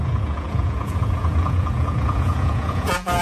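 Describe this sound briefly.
Heavy truck diesel engines running, with a truck horn sounding.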